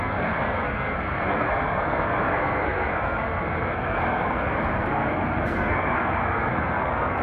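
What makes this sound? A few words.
jet engine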